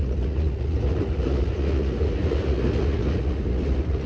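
Big Thunder Mountain Railroad mine-train roller coaster running along its track, heard from on board: a steady low rumble.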